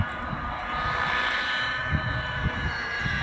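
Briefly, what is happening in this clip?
Radio-controlled model helicopter in flight: its engine and rotors give a steady whine whose pitch slowly rises and falls as it flies flips and an inverted hover.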